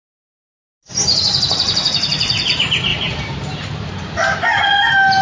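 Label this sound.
rooster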